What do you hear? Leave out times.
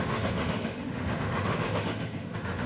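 Double-stack intermodal freight train approaching and passing.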